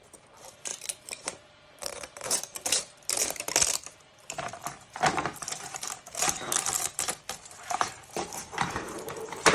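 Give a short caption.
Silk PLA 3D print popping off a flexed flexible build plate.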